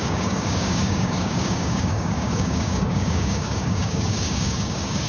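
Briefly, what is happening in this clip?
Cabin noise inside a moving GAZelle Next minibus with an Evotech 2.7-litre engine: a steady low drone of engine and road noise.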